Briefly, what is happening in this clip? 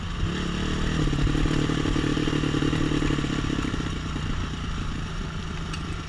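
Off-road trail motorcycle engine running under changing throttle, its pitch rising and falling as it rides, with clattering from the bike over rough ground.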